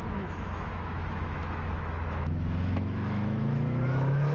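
Subaru WRX STI's turbocharged flat-four boxer engine running through a new Invidia downpipe and XForce cat-back exhaust. The note holds low at first, climbs steadily in pitch from about halfway as the car accelerates, and falls away at the end.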